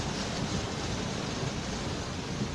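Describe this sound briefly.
Torrential tropical-cyclone rain pouring down in gusting wind: a steady, dense hiss with no break.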